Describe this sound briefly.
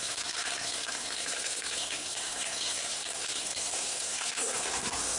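Eggs sizzling in melted sheep-tail fat in a frying pan while a metal spoon stirs and scrapes them against the pan.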